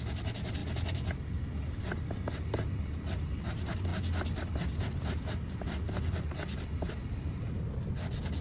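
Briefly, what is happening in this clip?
Hand sanding block rubbed back and forth along the edge of a wooden window sash in quick, steady strokes, blending a glued-on pine Dutchman patch flush with the old wood.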